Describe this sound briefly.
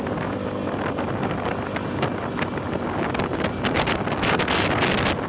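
Strong wind buffeting the microphone in loud, gusty rushes while moving along the road, with a vehicle engine humming faintly beneath it.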